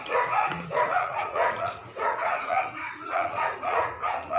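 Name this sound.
dog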